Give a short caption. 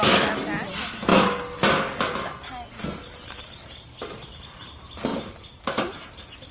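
Scattered knocks and clatter of hands-on food preparation: a knife on a wooden chopping block and baguettes handled on a metal grill rack.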